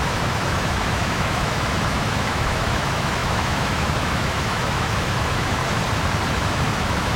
This is a recording of a forest in the Área costera protegida Punta Curiñanco. I used Sennheiser MS microphones (MKH8050 MKH30) and a Sound Devices 633.